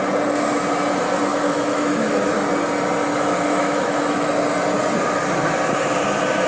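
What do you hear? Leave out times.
Handheld hair dryer running steadily, a constant rush of air over a motor hum.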